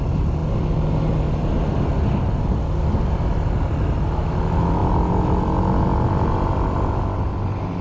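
A motor vehicle running, loud and steady, its pitch falling slightly over the last few seconds.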